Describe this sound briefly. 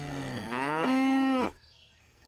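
Cattle mooing: several long, drawn-out moos one after another, some sliding down in pitch.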